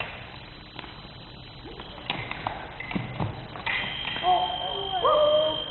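Foil bout on a wooden gym floor: sharp clicks and a few low stamps of footwork and blade contact, then the electric scoring box sounds a steady high tone for about two seconds as a touch lands, with voices shouting over it.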